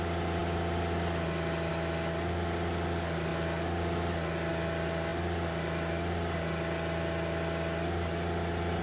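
John Deere sub-compact tractor's three-cylinder diesel running steadily under load, with the loader hydraulics held against the relief valve so the pump works at full pressure.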